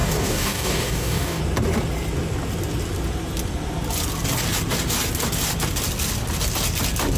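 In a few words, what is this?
street ambience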